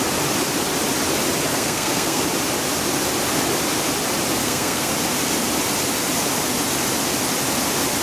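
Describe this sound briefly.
Waterfall water crashing and churning over rocks close by: a steady, unbroken rush.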